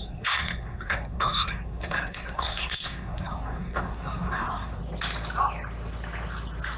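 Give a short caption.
Raw cabbage being cut and broken apart by hand.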